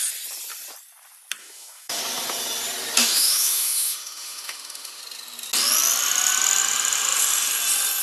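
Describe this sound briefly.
Wood being sawn and worked with tools, the sound changing abruptly several times.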